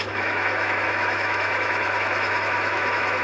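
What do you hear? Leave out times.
Metal lathe spinning an aluminium workpiece while a twist drill in the tailstock chuck bores into it: a steady machine hiss over a low hum.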